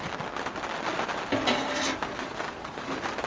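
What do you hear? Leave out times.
Steady rain patter, broken by brief handling noises.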